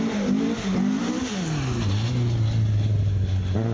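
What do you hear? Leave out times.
Ford Escort Mk2 rally car's engine revving hard.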